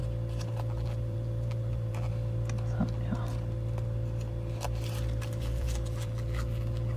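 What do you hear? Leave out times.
Scattered faint clicks and light rustles of a small metal key charm and paper pieces being handled, over a steady low electrical hum.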